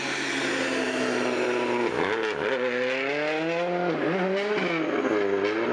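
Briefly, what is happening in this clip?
Hyundai i20 WRC rally car's turbocharged 1.6-litre four-cylinder engine revving hard, its pitch falling and climbing several times as the driver lifts and changes gear through a corner.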